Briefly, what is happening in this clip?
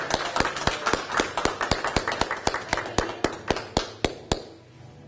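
Applause.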